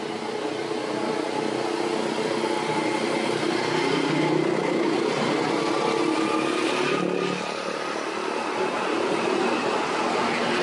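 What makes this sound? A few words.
vehicle engine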